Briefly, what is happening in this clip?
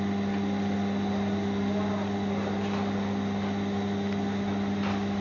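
Steady machine hum: a constant low drone with a clear pitch that does not change in level or pitch.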